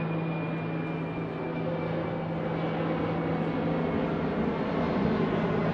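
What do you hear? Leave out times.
Jet airliner passing overhead.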